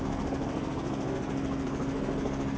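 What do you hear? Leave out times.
Helicopter rotor and engine running steadily, heard from aboard in flight: a fast low beat of the blades under a steady hum.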